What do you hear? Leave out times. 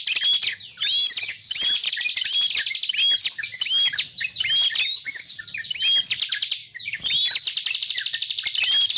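Bird-lure recording of prenjak and ciblek prinias and trucukan (yellow-vented bulbul): rapid, overlapping high chirps and short rising whistle notes, repeated without a break.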